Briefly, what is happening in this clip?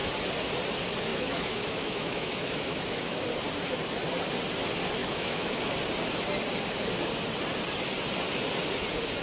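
Heavy downpour: a loud, steady rush of rain.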